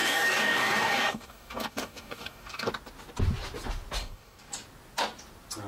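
Cordless drill-driver running for about a second, driving a mirror fixing screw into a wardrobe door, followed by a few faint clicks and taps.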